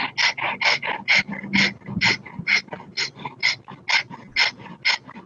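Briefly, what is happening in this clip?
A woman doing breath of fire.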